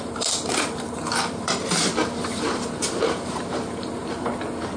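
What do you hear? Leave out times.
A person crunching on a crisp baked corn taco shell: a run of short, sharp crunches.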